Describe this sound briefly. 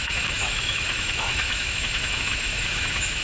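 Raccoon shifting in a wire-mesh cage trap.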